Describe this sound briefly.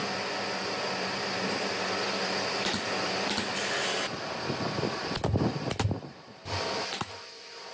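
Workshop noise: a steady machine hiss with scattered sharp knocks and clicks.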